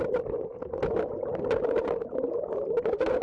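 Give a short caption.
Muffled underwater sound picked up by a submerged camera: a steady hum with frequent sharp clicks and crackles throughout.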